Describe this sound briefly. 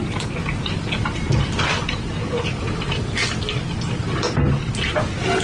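Mouth sounds of pizza being eaten close to the microphone: scattered chewing clicks and smacks over a steady low hum.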